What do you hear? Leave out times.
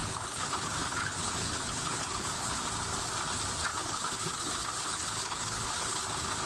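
Tractor engine running steadily under load, driving a Kellfri WKL180 flail mower through its PTO shaft, the flails shredding brush and grass. The sound is a steady, even mechanical noise throughout.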